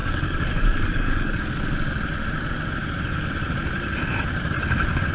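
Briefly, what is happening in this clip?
Indian Sport Scout's flathead V-twin idling steadily, with other motorcycles running close by.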